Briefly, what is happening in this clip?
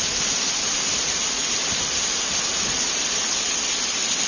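Large seasonal mountain waterfall in full spate from snowmelt: water falling from a rock cliff with a steady, loud rush of noise.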